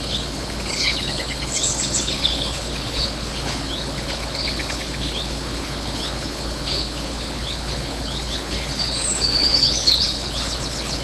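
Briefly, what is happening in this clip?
Outdoor ambience: a steady high insect drone.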